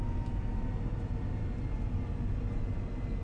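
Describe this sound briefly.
Fendt 724 Vario tractor's six-cylinder diesel engine running steadily under way, heard from inside the cab, with a faint whine that slowly falls in pitch.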